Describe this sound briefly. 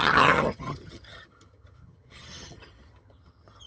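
Dogs play-fighting.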